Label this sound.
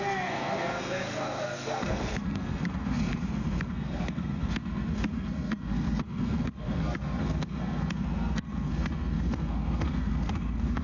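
camera handling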